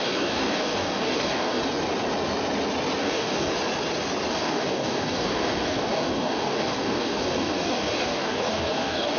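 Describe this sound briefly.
Freight train of tank cars and boxcars rolling past close by.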